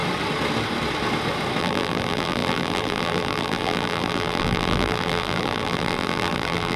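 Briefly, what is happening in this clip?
A few light knocks.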